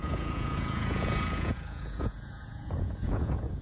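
Road noise of driving in traffic: a low rumble of engines and tyres, louder in the first half and easing off a little after. A thin steady whine sounds for about a second and a half near the start.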